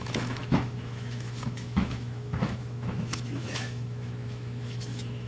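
A few soft taps and rustles of baseball cards being slid through a stack in the hands, over a steady low hum.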